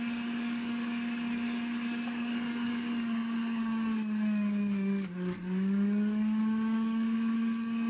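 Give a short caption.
Centrifugal juicer's motor running with a steady whine.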